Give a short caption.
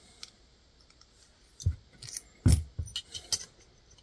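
Small metal channel pieces handled on a work mat: scattered light clicks and taps as they are picked up, set down and fitted against one another.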